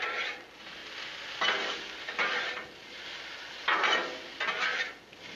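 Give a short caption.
Metal griddle spatulas scraping across the steel top of a Blackstone flat-top griddle, scooping and turning diced potatoes as they fry, with a light sizzle.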